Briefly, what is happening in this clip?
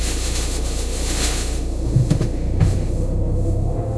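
Car moving slowly, heard from inside the cabin.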